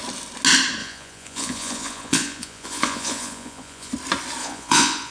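Popcorn kernels popping one at a time in the Ninja Foodi's covered inner pot, a few sharp pops a second or more apart, with a light rustle of popped corn and a spatula in the pot. The popping has slowed to its last few kernels: the batch is nearly done.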